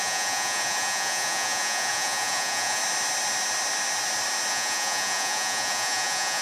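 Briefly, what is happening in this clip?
Heat gun running steadily, blowing hot air into a chainsaw crankcase's bearing bore to warm it so the tight-fitting bearing can be installed.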